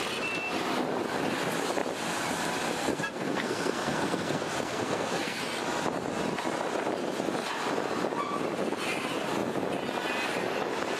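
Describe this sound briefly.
Volvo EC480DL hydraulic excavator working: its diesel engine running steadily under load with hydraulic strain.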